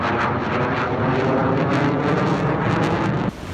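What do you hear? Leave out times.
F/A-18 fighter jet's engines running loud as the jet flies past, the rushing noise sweeping in tone while it passes.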